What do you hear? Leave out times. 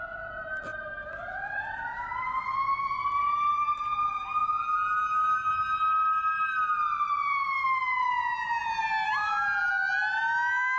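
Pierce fire engine responding under sirens.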